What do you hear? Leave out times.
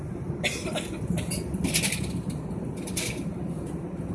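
Steady low rumble of a jet airliner's cabin noise in flight.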